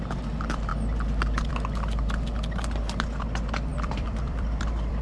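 A horse's hooves clip-clopping on a rocky, gravelly dirt track, many irregular sharp clicks of hoof on stone, over a steady low rumble.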